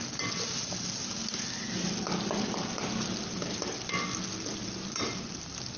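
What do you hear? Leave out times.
Tomatoes, onions and garlic sizzling in hot oil in a metal karahi as the tomatoes soften. A slotted metal spatula stirs them, scraping and clicking against the pan.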